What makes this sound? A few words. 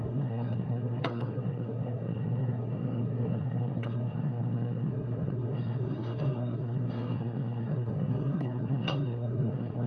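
kitchen equipment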